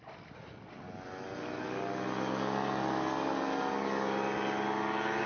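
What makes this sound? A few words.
engine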